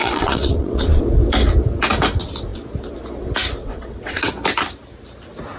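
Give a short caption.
Cheap all-plastic fingerboard with no grip tape clicking and clacking as it is popped, landed and slid on plastic mini-ramps and a rail: irregular sharp taps in small clusters.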